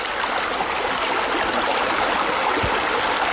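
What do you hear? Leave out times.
Steady rush of running water from a rock waterfall feature.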